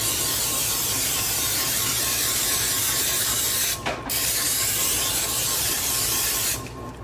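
Aerosol can of Pam cooking spray hissing as it coats a metal cooling rack: one long spray, a short break about four seconds in, then a second spray that stops near the end.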